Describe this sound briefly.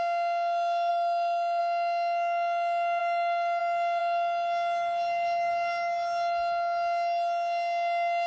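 Federal Signal STH-10 outdoor warning siren sounding a loud, steady alert tone held at one pitch, heard from about 120 feet.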